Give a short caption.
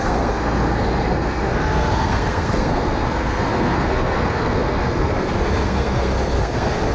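Racing kart engine running at race pace, its pitch rising and falling with the throttle through the corners, over a dense steady rush of noise and a heavier low rumble at times.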